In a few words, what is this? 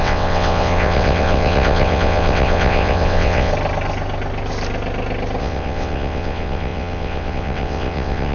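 tractor engine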